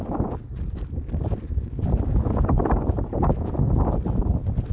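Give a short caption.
Strong wind buffeting a phone's microphone, a deep rumble that swells and dips with the gusts.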